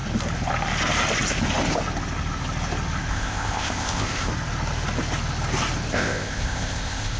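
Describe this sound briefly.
Jeep Wrangler TJ's engine pulling up a steep trail of loose rocks. It runs steadily.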